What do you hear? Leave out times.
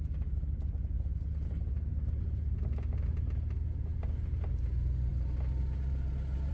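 A heavy truck's diesel engine idling with a steady low rumble. After a sudden cut it goes quieter.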